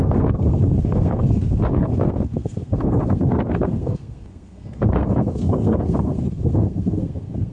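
Wind buffeting the microphone in gusts, a rough low rumble that drops away briefly about halfway through and then returns.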